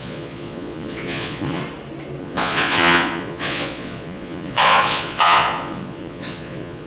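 Plastic divided food plates clattering and scraping on a tabletop as one is tipped over, with a few loud knocks and scrapes about two and a half seconds in and twice more around four and a half seconds in.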